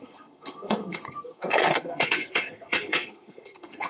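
A run of sharp clicks and clacks of casino chips being handled on the gaming table, with a denser clatter about two seconds in.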